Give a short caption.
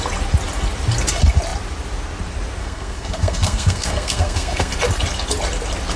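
Black sweet rice vinegar pouring from a glass bottle into a hot stainless steel pot of ginger, trickling and dripping with many small crackles as it bubbles in the pan.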